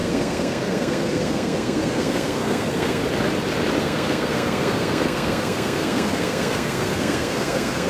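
Steady rush of fast water churning and splashing over rocks.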